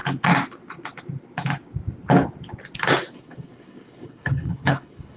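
Key being turned and the lock worked on a Globe-Trotter suitcase's latch by a gloved hand: a string of irregular small clicks and short scrapes, with a few louder ones in the middle.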